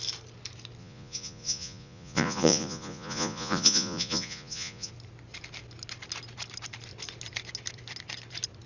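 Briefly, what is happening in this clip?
Steel gear puller parts (jaws, yoke and forcing screw) clinking and jingling as they are handled and turned over in the hands.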